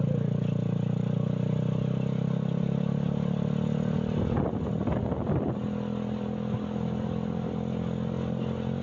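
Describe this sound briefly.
Homemade buggy's Suzuki Satria FU 150 motorcycle engine, a single-cylinder four-stroke, running at a fairly steady speed while driving.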